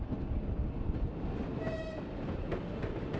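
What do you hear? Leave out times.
A passenger train hauled by a ChS4T electric locomotive passing close by, its wheels rumbling steadily and clicking over the rail joints in quick succession as the coaches roll past.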